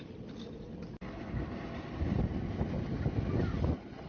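Small wheels of an empty flat platform cart rolling over asphalt with a rattling rumble, starting after an abrupt break about a second in and growing louder over the last two seconds.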